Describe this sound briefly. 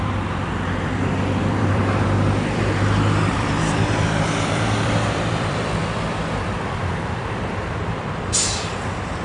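City road traffic: a steady wash of tyre and engine noise.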